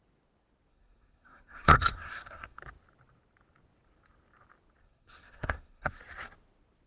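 A wooden stick jabbed into shallow reedy water and drawn back out with a crayfish pinned in its split end: a sudden loud splash and scrape about one and a half seconds in, then a second burst of knocks and rustling around six seconds as it is lifted clear.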